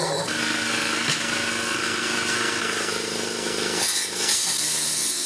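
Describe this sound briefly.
Coats tire changer mounting a stretched 225/45-15 tire onto a 15x9 wheel: the machine's motor hums, its pitch rising and falling as it works.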